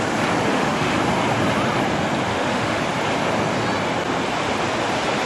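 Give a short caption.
Ocean surf breaking and washing in the shallows, a steady rushing wash that swells now and then.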